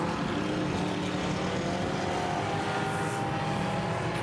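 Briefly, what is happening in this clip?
A pack of dirt-track race cars, old stock sedans, running together around a dirt oval. Several engines overlap, each rising and falling in pitch as the cars accelerate, lift and pass.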